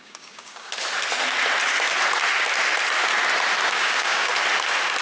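Audience applauding: dense clapping breaks out about a second in, right after the choir's final chord has died away.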